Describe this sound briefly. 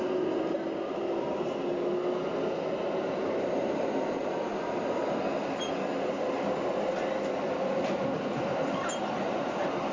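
Cabin running sound of a Keikyu 1000 series electric train: steady wheel-on-rail rumble with the traction motors whining in several tones that slowly rise in pitch as the train gathers speed, plus scattered light clicks.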